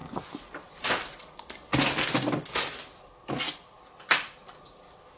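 Packaging being handled while unboxing an accessory: a few separate bursts of rustling and light clattering, the longest about one and a half seconds in.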